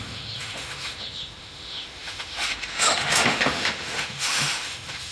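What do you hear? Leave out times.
Knocks, clatters and rustling of household things being handled and moved.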